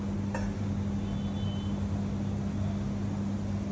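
Steady low machine hum, with one faint click about half a second in.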